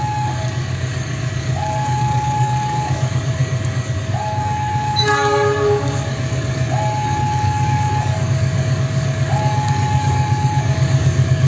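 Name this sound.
train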